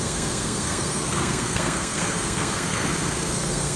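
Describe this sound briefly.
Two-cylinder Ricardo-type 2110 diesel engine running steadily at a constant speed.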